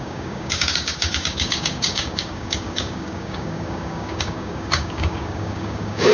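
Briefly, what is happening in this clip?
Ratchet of a piston ring compressor clicking as its band is tightened around a piston's rings.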